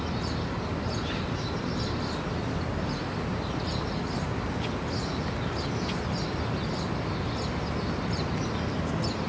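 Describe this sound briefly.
Small birds chirping over and over over a steady low hum of street noise.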